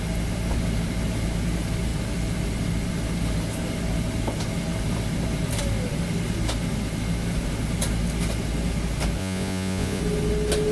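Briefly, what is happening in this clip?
Inside the cabin of a Boeing 777-300 with Rolls-Royce Trent engines: a steady low engine rumble.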